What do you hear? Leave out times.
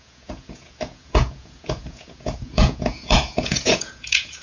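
Small screwdriver turning a flat-headed screw into a plastic model part, the screw cutting its own thread in the plastic.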